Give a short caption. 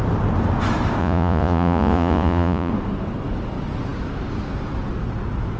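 Road traffic going by.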